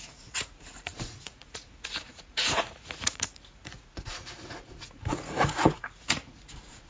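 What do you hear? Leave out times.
Football trading cards being handled, with scattered short slides and taps.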